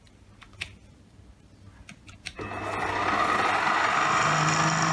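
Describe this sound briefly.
A few faint clicks.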